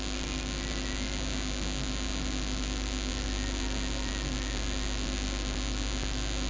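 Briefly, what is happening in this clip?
Steady electrical hum with an even hiss behind it, unchanging throughout: the recording's own background noise.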